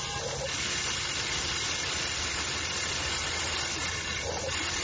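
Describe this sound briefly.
Huina 1594 RC excavator's electric motors and gears whirring steadily as the boom and bucket move.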